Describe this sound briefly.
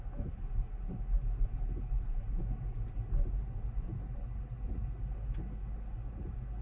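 Car cabin rumble while driving slowly on a wet country lane.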